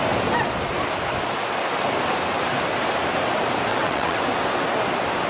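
Steady, loud rush of falling and splashing water from the water slides' run-out jets and the artificial volcano's waterfalls.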